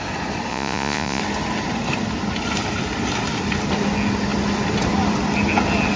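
Heavy diesel machinery running steadily at a low rumble, with a steady hum that comes in about a second in and a few sharp clanks near the end.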